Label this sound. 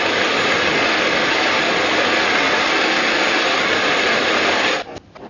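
hair dryer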